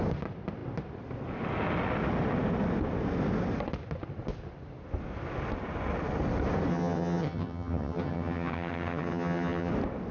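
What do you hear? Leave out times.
Fireworks display.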